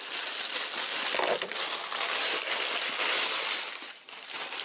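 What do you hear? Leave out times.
Thin plastic shipping mailer and a clear plastic bag crinkling and rustling as hands open the mailer and pull out what is inside.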